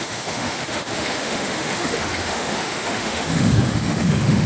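Heavy rain and floodwater rushing over a flooded street, a steady hiss. About three and a half seconds in, a louder low rumble joins it and keeps going.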